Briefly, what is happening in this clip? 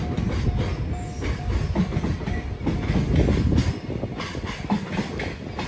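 Freight train of JR Freight container wagons rolling past a level crossing: wheels rumbling and clacking over the rail joints.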